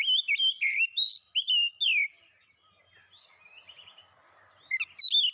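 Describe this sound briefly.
Oriental magpie-robin (kacer) singing.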